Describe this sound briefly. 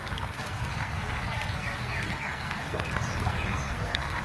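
Shallow stream water running steadily, an even rush and trickle, with a low rumble underneath and faint short high sounds scattered over it.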